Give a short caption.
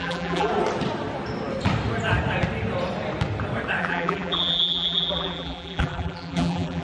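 Indoor volleyball play in a reverberant sports hall: a series of sharp smacks of the ball being hit and landing on the wooden court, with players talking and calling out.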